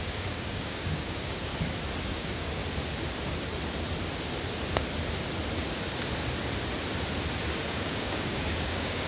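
Park waterfalls: a steady rush of falling water, with one brief click about four and a half seconds in.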